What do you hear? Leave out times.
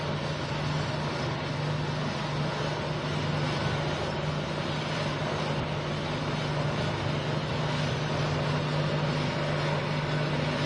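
Stainless-steel peanut powder grinding machine running with a steady low hum.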